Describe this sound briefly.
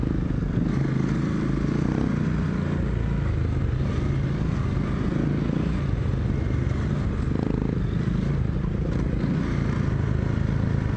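Adventure motorcycle engine running steadily while riding along, heard from on board the bike.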